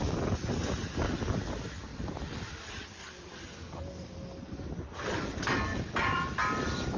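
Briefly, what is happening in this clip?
Vehicle engine running and wind on the microphone as an engineless SUV is pulled along on a tow strap across concrete.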